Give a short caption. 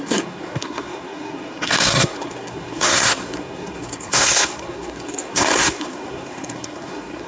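Stick (arc) welder laying a series of short tack welds on steel angle and plate.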